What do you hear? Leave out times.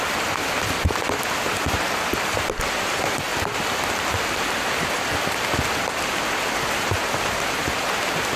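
Heavy rain falling on a shallow stream and wet pebbles: a steady hiss with many sharp, close drop hits scattered throughout.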